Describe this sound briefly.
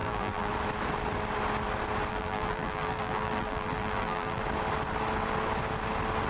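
Volkswagen Golf Mk7 GTI's 2.0-litre turbocharged four-cylinder accelerating at full throttle from about 75 km/h toward top speed, heard from inside the cabin over wind and tyre noise.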